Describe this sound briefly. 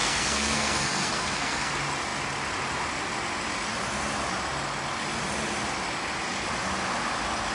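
Engines of a fire service Mercedes-Benz Sprinter van and a Volvo rescue truck running as they pull away on a wet road.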